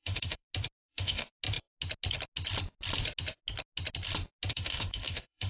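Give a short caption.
Typing on a computer keyboard: a rapid, steady run of keystrokes with a few brief pauses between commands.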